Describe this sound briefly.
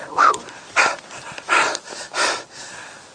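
A man breathing hard, out of breath after running.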